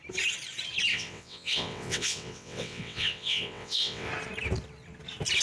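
A flock of budgerigars chirping, many short high chirps overlapping in quick succession. Near the end a loud, noisy flurry as birds flap their wings and fly off.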